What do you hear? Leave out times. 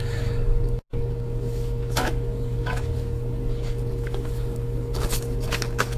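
Steady low hum with a steady higher tone in it, with scattered light clicks and taps.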